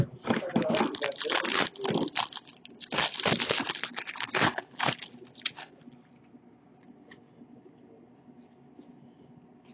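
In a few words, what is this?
card pack wrapper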